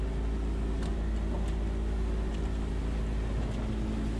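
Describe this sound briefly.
Evinrude outboard motor running steadily at speed, about 3,000 RPM, with the rush of the boat over the water. The motor has a suspected fuel-line leak that makes it bog down after a few minutes at these revs.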